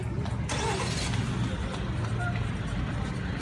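A small SUV driving past at low speed, its engine and tyres making a steady low hum, with a brief hiss about half a second in.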